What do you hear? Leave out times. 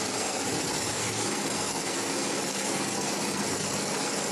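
Tajima multi-head embroidery machine stitching caps, running loud and steady.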